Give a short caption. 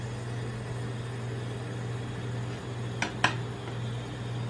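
Metal spatula scraping and tapping on the steel cold plate of a rolled-ice-cream machine over the plate's steady low hum. The taps are scattered.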